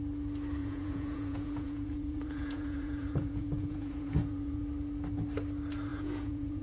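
Steady low hum at one pitch, with a few soft knocks and rustles around the middle as a rubber washing-machine door seal is turned over and laid down on a workbench.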